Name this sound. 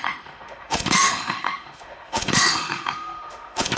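pistol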